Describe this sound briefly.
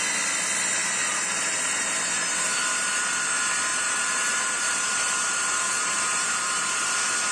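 Benchtop table saw running and ripping a thick block of old timber along the fence.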